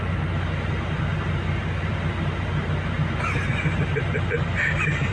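Heavy diesel engine of a Volvo crawler excavator running with a steady low rumble as the machine creeps onto a lowbed trailer. About three and a half seconds in, a run of short, sharp higher-pitched sounds joins it.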